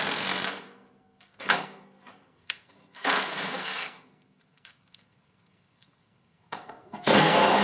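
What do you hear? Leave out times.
Bosch cordless drill with a socket running in about six short bursts.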